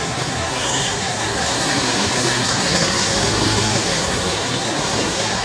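Steady city traffic noise: a continuous low rumble with hiss across the range, swelling briefly about three and a half seconds in, as of a heavy vehicle passing.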